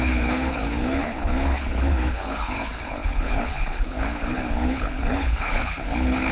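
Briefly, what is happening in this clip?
A KTM 300 two-stroke dirt bike engine being revved hard and backed off over and over, its pitch rising and falling, heard from a camera mounted on the bike with a heavy low rumble on the microphone.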